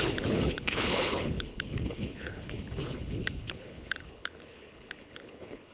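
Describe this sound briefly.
Skis sliding and turning through snow, with wind rumbling on the action-camera microphone.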